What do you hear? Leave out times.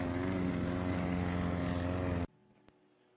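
Walk-behind lawn mower running steadily while mowing grass.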